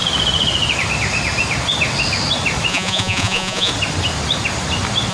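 A songbird singing: a quick falling trill, then a long run of short, sharp chirps at about four a second, over faint outdoor background rumble.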